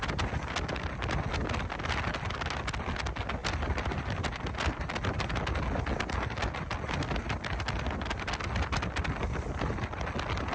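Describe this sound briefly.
Wind buffeting the microphone on a moving ferry: a loud, steady low rumble with constant crackling gusts, over the rush of the boat through the water.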